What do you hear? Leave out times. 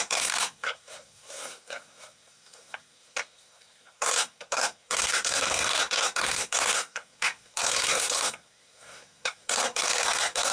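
Hand sanding along the edges of a birch plywood cabinet.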